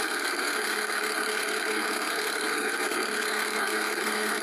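Steady mechanical hum with a hiss over it and a few faint clicks.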